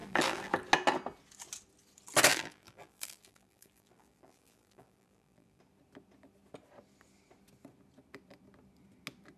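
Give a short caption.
Small clicks and clatters of metal hand tools and small parts being handled and set down on a wooden workbench.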